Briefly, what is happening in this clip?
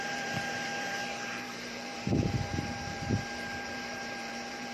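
Steady electrical whir of a Philips Lumea Precision Plus IPL hair-removal handset, with a high pitched tone in the hum.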